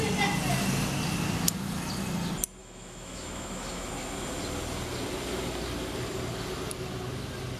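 Outdoor background noise with a low rumble and indistinct voices, which drops abruptly about two and a half seconds in to a quieter, steadier noise with a faint high whine.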